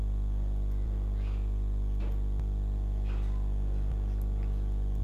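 Steady electrical mains hum, a low buzz made of several even tones, with a few faint brief noises over it.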